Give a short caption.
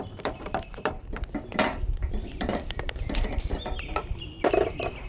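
Cookware and utensils clinking and knocking against each other in irregular taps.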